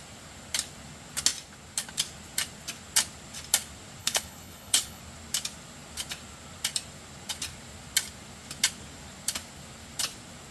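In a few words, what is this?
taps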